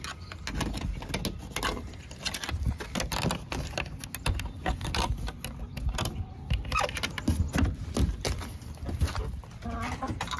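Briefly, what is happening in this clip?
Birds calling, among repeated knocks and clicks from hands working wooden and metal coop fittings.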